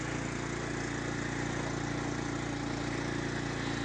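Engine of a Cub Cadet XT1 42-inch riding lawn mower running steadily while the mower is driven.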